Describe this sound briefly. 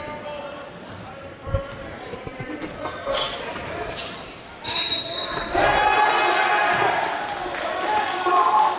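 Basketball game sound in a gym hall: a ball dribbled on the hardwood floor with scattered thuds.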